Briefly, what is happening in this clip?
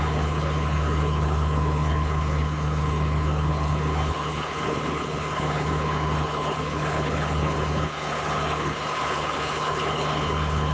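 Fire engine's motor and pump running steadily.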